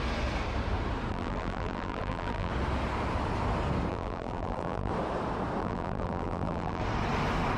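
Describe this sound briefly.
Road traffic on a city street.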